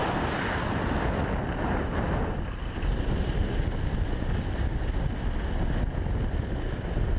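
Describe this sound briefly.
Wind rushing over an action camera's microphone as a skier descends a groomed piste, mixed with the hiss and scrape of skis on packed snow.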